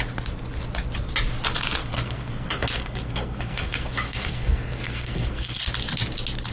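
Trading card pack wrapper crinkling and tearing as a pack is opened, with scattered light rustles and clicks of card handling, busiest about two and a half seconds in and again about five and a half seconds in.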